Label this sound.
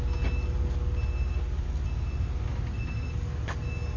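reversing alarm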